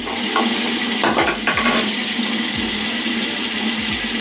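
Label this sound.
water tap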